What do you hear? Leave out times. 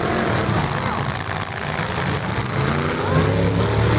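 Engines of several demolition derby trucks running and revving together, their overlapping pitches rising and falling as the trucks accelerate and back up in a dirt arena.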